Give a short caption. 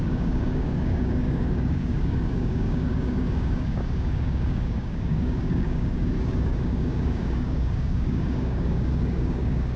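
Steady drone of a high-wing single-engine light airplane's engine and propeller, heard from inside the cabin in level flight, with wind noise on the microphone.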